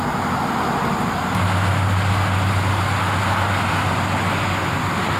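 Wind and outdoor road noise, with a steady low engine hum that comes in about one and a half seconds in and holds.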